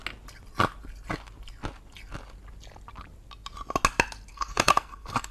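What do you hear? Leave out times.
Hollow, thin-walled ice being bitten and chewed: a run of crisp, irregular crunches and cracks, with a few quicker clusters of crackling.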